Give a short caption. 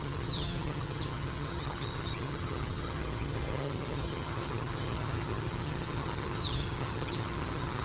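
Outdoor ambience of birds chirping, with many short high calls repeating throughout over a steady hiss.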